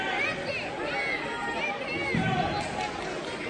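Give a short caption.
Crowd babble: many voices talking and calling at once, none of them clearly in front.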